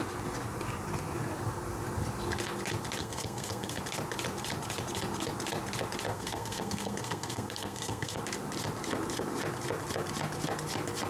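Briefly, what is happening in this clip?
A deck of oracle cards being shuffled by hand.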